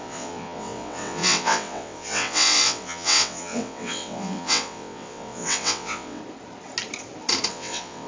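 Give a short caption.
Irregular clicks, taps and short scraping rustles of ring light and tripod stand parts being handled and fitted together.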